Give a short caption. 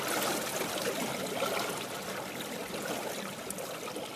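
River water running and splashing against a fishing boat.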